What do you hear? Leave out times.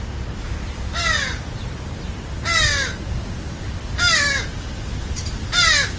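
Crows cawing at a food pile.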